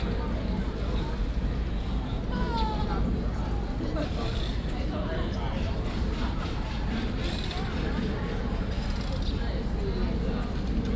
小小福, National Taiwan University - At the university
At the university, Bicycle sound, Footsteps
Taipei City, Taiwan